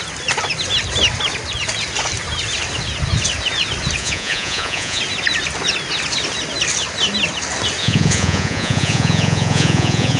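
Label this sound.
motorcycle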